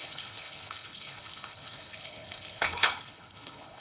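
Tadka of cumin, garlic, ginger and green chilli sizzling and crackling in hot oil in a wok while a steel ladle stirs it, with one louder burst about two and a half seconds in.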